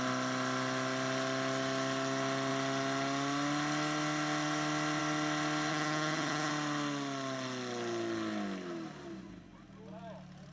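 Portable fire pump's engine running at high revs, driving water to the hose jets. Its pitch rises slightly about three and a half seconds in and holds, then falls away from about seven seconds as the engine is throttled back, dropping to a low idle near the end.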